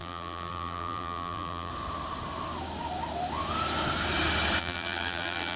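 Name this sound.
truck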